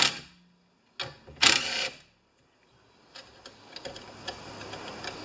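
Two short runs of quick metallic clicking, each about half a second, at the start and about one and a half seconds in, as a wrench backs the adjusting bolt almost off an electric mower-deck PTO clutch; faint light ticks follow.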